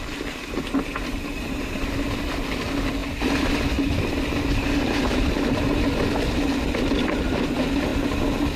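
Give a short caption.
Yeti SB115 mountain bike rolling along a dirt trail covered in dry leaves: continuous tyre and leaf noise with frequent small rattles and knocks from the bike over roots and rocks.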